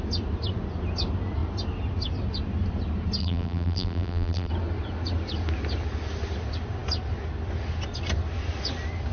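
Small birds chirping, short falling chirps repeated a couple of times a second, over a steady low rumble.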